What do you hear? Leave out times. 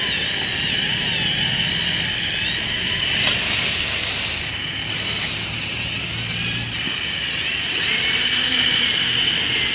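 Electric drive motors and gearing of a homemade four-wheel-drive RC tractor whining steadily as it pushes dirt with its dozer blade. Three sharp knocks are heard.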